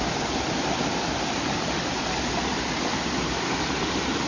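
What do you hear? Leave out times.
Soldier Creek's small cascades rushing and splashing steadily over boulders close by, a mountain creek in full flow. A few low thumps stand out.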